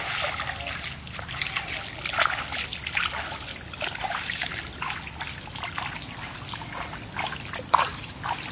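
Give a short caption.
Water splashing and trickling in small irregular bursts, as from hands or feet moving through shallow water, over a steady high-pitched insect buzz.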